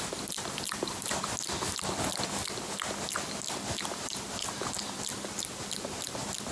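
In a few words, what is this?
fingers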